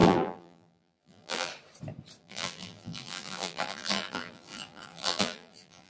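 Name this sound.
packaging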